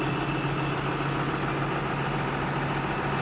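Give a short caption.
Heavy farm-machinery diesel engine running steadily.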